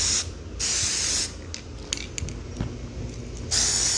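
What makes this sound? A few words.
spray can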